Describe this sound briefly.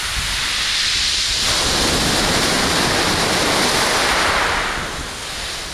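Waves washing on a shingle beach, with wind on the microphone, the noise swelling and fading.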